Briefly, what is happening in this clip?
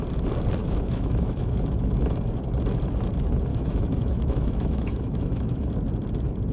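Steady low rumble of a vehicle driving, with engine and road noise heard from inside the cab.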